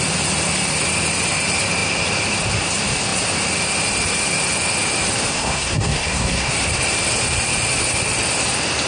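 Evening insect chorus, crickets or katydids, a high-pitched buzzing that comes and goes in spells of about two seconds. A soft low thump about six seconds in.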